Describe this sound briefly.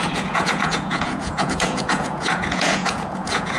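A screwdriver tip scratching a cut mark into a mountain-bike fork's steerer tube at the top of the stem: a run of short, irregular scrapes.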